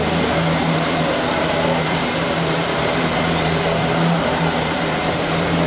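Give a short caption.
Textile factory machinery with fabric rollers running: a steady, loud mechanical hum with a constant low drone and faint high whines.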